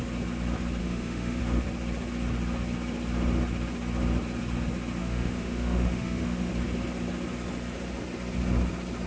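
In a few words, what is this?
boat engine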